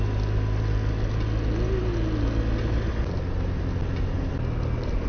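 Motor scooter riding along at a steady pace: its small engine runs evenly under wind rushing over the microphone.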